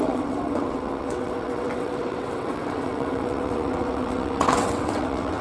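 Steady low hum of diesel railcars idling at the platform, with a brief clatter about three-quarters of the way through.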